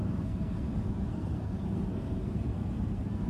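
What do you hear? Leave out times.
Steady low drone of tyre and engine noise heard from inside a moving car, with a few oncoming vehicles briefly whooshing past.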